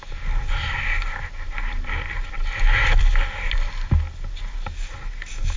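Dirt bike engines running at idle, a steady low rumble, with a few sharp knocks around three and a half seconds in.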